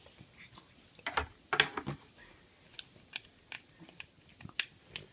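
Small plastic Lego pieces clicking and knocking together as they are handled: a string of irregular sharp clicks, with a denser cluster about one and a half seconds in.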